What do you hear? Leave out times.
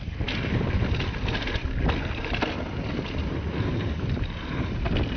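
Wind buffeting the camera microphone, with the mountain bike's tyres and frame clattering over a bumpy dirt trail at speed.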